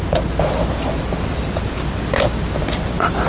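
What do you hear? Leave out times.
Trading cards being handled on a table: a few faint clicks and taps.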